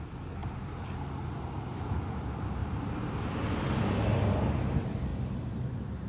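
An SUV drives past close by, its tire and engine noise swelling to a peak about four seconds in and then fading. Under it runs the steady low hum of a garbage truck's engine idling down the street.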